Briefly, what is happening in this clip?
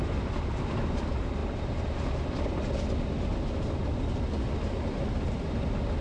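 A vehicle driving.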